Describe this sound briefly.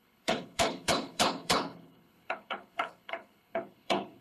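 Small hammer striking a wooden block held against a stuck castle nut on a grand piano's cast-iron plate, to knock the nut loose.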